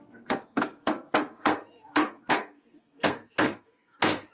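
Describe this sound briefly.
Claw hammer striking a wooden frame's corner joint.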